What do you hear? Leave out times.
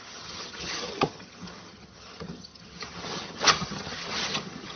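Handling noises of an angler working a fish and a fishing rod on a boat deck.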